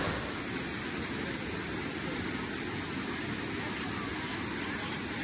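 Steady rushing of a rocky mountain creek, an even noise with no separate events.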